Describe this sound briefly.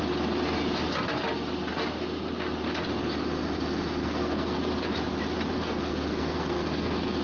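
John Deere 310K backhoe loader's diesel engine running steadily under work, with a few knocks and cracks scattered through.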